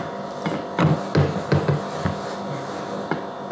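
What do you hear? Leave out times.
Scattered light clicks and taps of hands handling fried fish and plates at a table, about a dozen spread unevenly, over a steady low hum.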